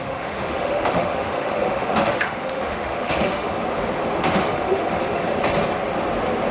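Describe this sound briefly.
KiHa 261 series diesel express train running at speed, heard from inside its lead car: a steady running rumble and engine drone.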